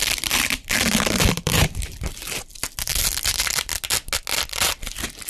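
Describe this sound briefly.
Hook-and-loop fastener circles being peeled apart over and over close to the microphone: a crunchy, crackling rip with each pull, broken by a few short pauses.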